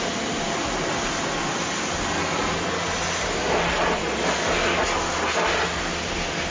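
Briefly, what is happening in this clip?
Pressure washer running: the hiss of its water jet spraying against a porch railing and floor.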